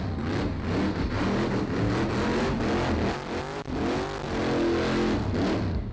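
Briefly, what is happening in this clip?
A car engine revved hard during a burnout, its pitch climbing and falling again and again over a loud, noisy spread of sound.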